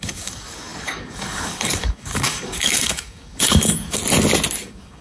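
Paper wrapping crinkling and rustling as tools from the kit are handled, in two spells of rustling around three and four seconds in.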